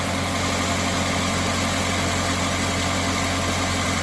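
Car engine idling steadily, the idle settled after starting.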